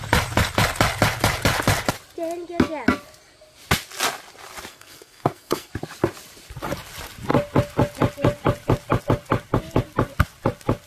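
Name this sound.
knife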